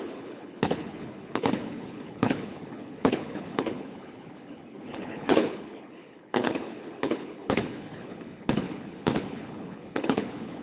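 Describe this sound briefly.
Fireworks display.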